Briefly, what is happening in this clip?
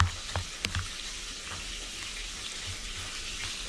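Food frying in hot oil, a steady sizzle with scattered sharp clicks and knocks.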